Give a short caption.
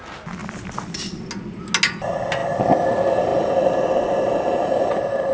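Coleman Northstar gas lantern being lit: a few light clicks.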